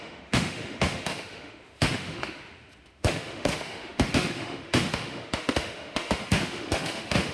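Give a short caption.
Rapid, sustained gunfire from blank-firing WWII-style rifles and automatic weapons.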